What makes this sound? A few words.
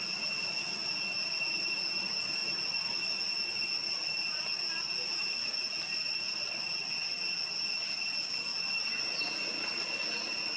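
cicada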